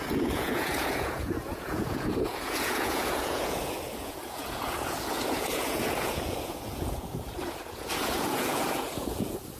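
Small Baltic Sea waves washing up and breaking on a sandy beach, the surf swelling and ebbing about four times, every two to three seconds. Wind buffets the microphone underneath.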